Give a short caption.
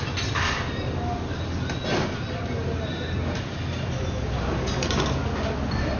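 Metal serving spoons and tongs clinking and scraping against stainless steel buffet trays and a plate as a dish is served, with scattered sharp clinks over a steady low hum.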